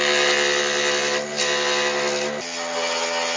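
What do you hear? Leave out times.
Scroll saw running and cutting through a pine board: a steady mechanical hum with the rasp of the blade, broken briefly a few times as the cut pauses.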